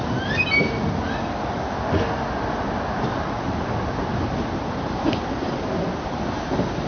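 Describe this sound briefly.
Train of bogie aggregate hopper wagons rolling slowly past, the wheels rumbling and knocking irregularly over the rail joints.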